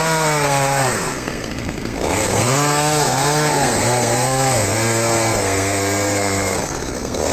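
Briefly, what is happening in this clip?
Top-handle chainsaw running and cutting into an ash trunk.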